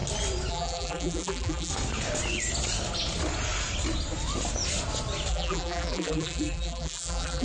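Yard ambience: scattered bird chirps and chicken calls, with a few faint clicks and knocks.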